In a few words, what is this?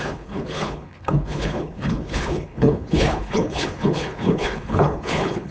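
hand plane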